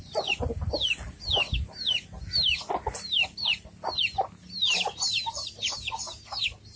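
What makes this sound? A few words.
chick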